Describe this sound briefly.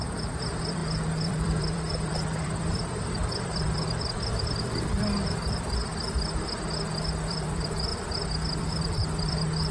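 Honey bees buzzing around an open hive, a low hum that swells and fades as bees fly past, with an insect's fast, evenly pulsing high trill going on steadily behind it.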